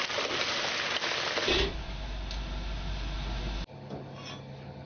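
Squid flash-frying in smoking-hot oil in a wok, the oil sizzling hard while a ladle stirs it. About two seconds in, this gives way to a steadier rushing noise with a low hum. Near the end come a few sharp chops of a Chinese cleaver on a cutting board.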